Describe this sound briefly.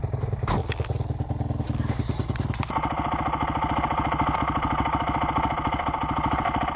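Dirt bike engine heard from a camera mounted on the bike.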